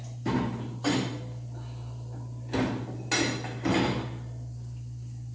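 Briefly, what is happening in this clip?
Ceramic bowls knocking against the wire rack and steel plates as they are set into a dishwasher's lower rack.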